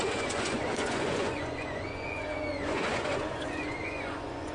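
Ponsse Scorpion King forest harvester working, its diesel engine running steadily under a thin hydraulic whine that rises and falls. The harvester head grips and cuts a spruce stem, with cracking of wood and breaking branches in the first second and a half and the loudest crack about three seconds in.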